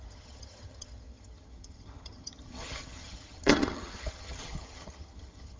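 Metal parts and tools being handled on an engine's front belt drive as water pump pulley bolts are removed by hand: scattered light clicks, a sharper knock with a scrape about three and a half seconds in, and a ringing metallic clink near the end.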